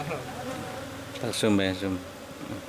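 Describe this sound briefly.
Steady buzzing of a cluster of Asian honeybees (Apis cerana).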